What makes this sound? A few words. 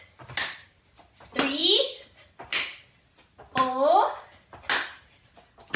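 hand clap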